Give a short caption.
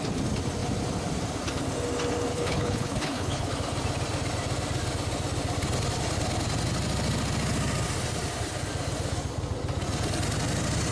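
Harley-Davidson Fat Boy V-twin engine running at highway speed under heavy wind noise on the microphone.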